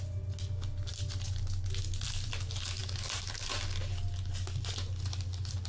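Foil trading-card pack being torn open and its wrapper crinkled by hand: a run of crackles, busiest in the middle, over a steady low hum.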